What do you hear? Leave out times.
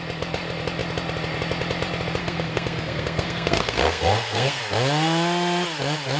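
Husqvarna 181 SE two-stroke chainsaw with a 20-inch bar cutting eucalyptus logs. The engine runs at full revs, its pitch dipping and recovering again and again as the chain bites into the wood.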